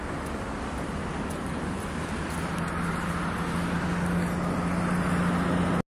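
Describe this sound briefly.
City road traffic noise.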